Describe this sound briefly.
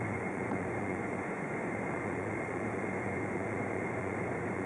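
Cabin noise of a KLM Boeing 777-200 taxiing, heard from a window seat beside its GE90 engine: an even rushing with a steady high whine.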